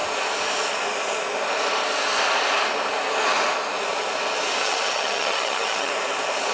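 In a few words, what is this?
gas torch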